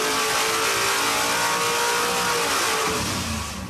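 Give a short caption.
Naturally aspirated 572 cubic-inch Chevrolet big-block V8 on an engine dyno making a full-throttle power pull on pump gas, its pitch rising steadily as the revs climb.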